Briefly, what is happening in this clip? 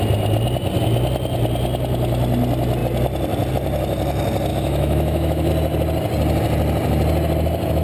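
International 1066 pulling tractor's six-cylinder diesel engine running hard under full load, belching black smoke from its stack.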